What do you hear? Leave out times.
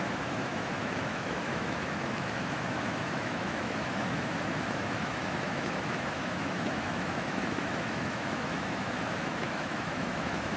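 Flooded stream overflowing across a road and down a grassy bank: a steady, even rush of fast-moving water.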